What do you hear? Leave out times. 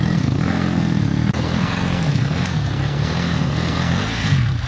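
Enduro dirt bike engine running at low speed, revving up and down unevenly over and over as it is worked through rough ground, with a few brief drops in revs.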